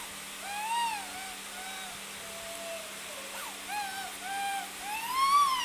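A young girl crying: a string of short, pitched whimpering wails that rise and fall, the longest and loudest one near the end.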